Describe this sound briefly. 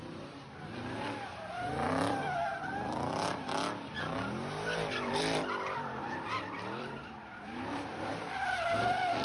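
Cars doing burnouts and donuts: engines revving hard, their pitch climbing and falling again and again, with tyres squealing as they spin on the pavement.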